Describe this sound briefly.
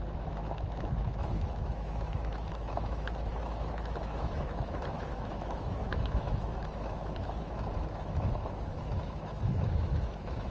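Steady road noise of riding uphill: a constant low hum and rumble, with scattered light clicks and ticks.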